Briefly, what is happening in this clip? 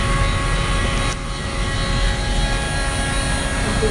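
Handheld electric heat gun running steadily.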